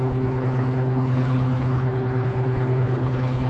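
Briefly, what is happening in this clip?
Paramotor engine and propeller running steadily at cruise throttle in flight.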